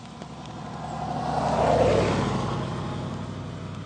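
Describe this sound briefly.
A road vehicle passing by.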